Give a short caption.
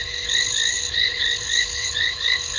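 Chorus of frogs calling at a waterhole at night: many quick chirping calls overlapping without a break.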